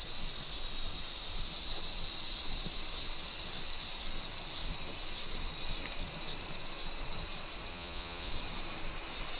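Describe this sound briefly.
Cicadas shrilling in a dense, steady, high-pitched chorus.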